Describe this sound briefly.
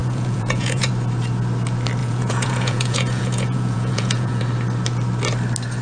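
A steady low hum, with scattered light clicks and knocks as a padlock is set and clamped in a rubber-jawed bench vise.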